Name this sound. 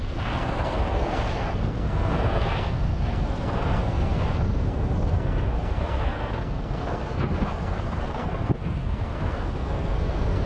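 wind noise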